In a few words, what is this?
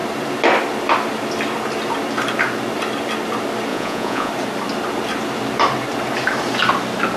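clicks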